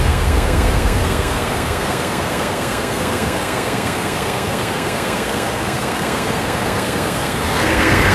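Large waterfall: a steady, dense rush of falling water with a low rumble underneath, swelling slightly near the end.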